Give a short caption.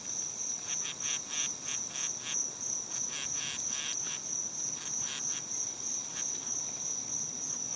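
Insects calling.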